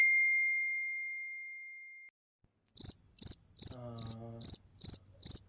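A single bright ding that rings out and fades over about two seconds. After a short silence, a cricket chirps steadily, eight high chirps at about two a second.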